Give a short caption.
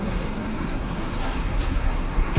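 A car driving up a dirt road and pulling up, its engine and tyres rumbling steadily louder as it comes closer.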